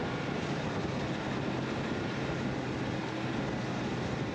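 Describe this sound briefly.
A vehicle's engine running steadily at cruising speed, its pitch drifting slightly up and down, under a constant rushing noise.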